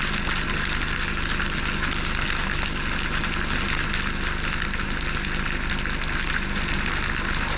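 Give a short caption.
Steady underwater crackling, a dense mass of fine clicks like frying fat, with a low steady hum beneath.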